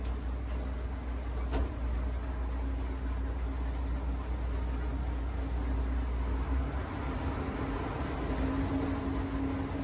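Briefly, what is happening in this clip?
John Deere 975 combine's six-cylinder diesel engine running steadily.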